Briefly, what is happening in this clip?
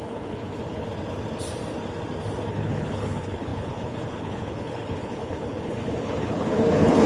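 Cummins diesel engine of a 2014 International ProStar semi tractor running as the truck drives across gravel.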